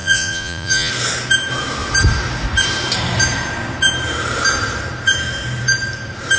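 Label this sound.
countdown timer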